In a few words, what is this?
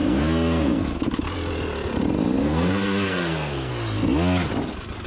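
motorcycle engine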